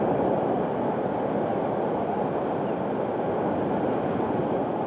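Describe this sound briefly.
Waves breaking and washing up a shingle beach: a steady, low wash of surf noise with no distinct bird calls standing out.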